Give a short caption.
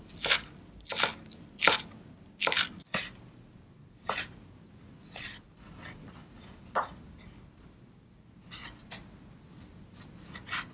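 Kitchen knife chopping salted fish on a bamboo cutting board.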